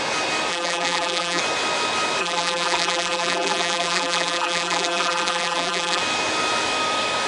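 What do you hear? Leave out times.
Hand-held hair dryer drying freshly applied chalk paste on a wooden star.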